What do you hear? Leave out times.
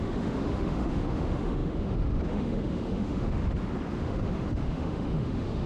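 Small waves washing onto a sandy beach, a steady surf hiss mixed with wind buffeting the microphone.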